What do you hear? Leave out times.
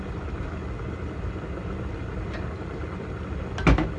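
Steady low rumble from a lit gas burner under a covered pan of stew.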